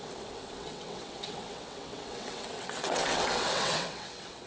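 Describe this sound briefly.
Water boiling in a stainless steel pot.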